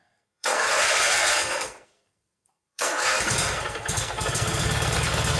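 Freshly rebuilt Kohler Magnum 18 twin-cylinder engine on its first start: the electric starter cranks it for about a second and a half and stops. About two and a half seconds in, a second crank fires it and it catches, running steadily.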